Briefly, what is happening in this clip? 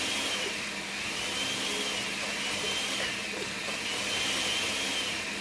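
Countertop kitchen blender running steadily as it purées salsa.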